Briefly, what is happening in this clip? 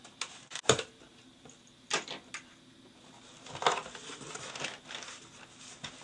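A cardboard shipping box being handled and opened by hand, with scattered clicks, taps and scrapes on the cardboard.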